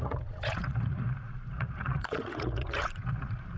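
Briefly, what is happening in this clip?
Pool water splashing and churning around a capsizing and righting sea kayak during repeated hand rolls.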